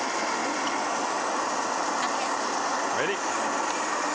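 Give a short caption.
Countertop blender running steadily at full speed, puréeing raw cashews with water and seasonings into a smooth liquid.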